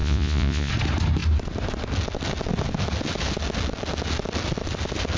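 Fireworks display: a dense run of bangs and crackling bursts over a continuous low rumble.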